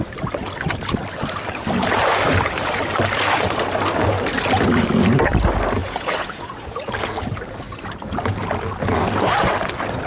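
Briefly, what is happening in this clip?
Water rushing and splashing along the hull of a sailing kayak-trimaran as it moves through choppy sea, with several louder surges as waves slap against it.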